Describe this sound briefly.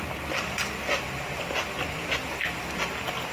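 Eating by hand: scattered soft clicks and smacks of chewing, with fingers picking at rice and tearing fish on a plate.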